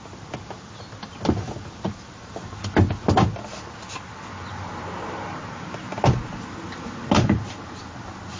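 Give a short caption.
Jaguar X-Type plastic door card being pressed and thumped onto the door by hand: a string of irregular sharp knocks and clicks as its clips snap home.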